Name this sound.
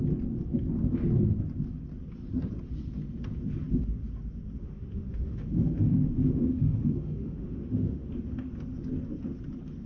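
thunderstorm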